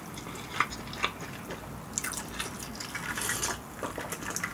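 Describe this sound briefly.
Close-miked, quiet chewing of sauced fried chicken, with soft wet mouth clicks and smacks scattered throughout.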